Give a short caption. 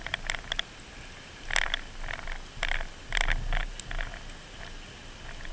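Irregular clicks and knocks, a few close together, with now and then a low rumble, heard through an underwater fishing camera's housing as the rig sways on a line snagged on the seabed.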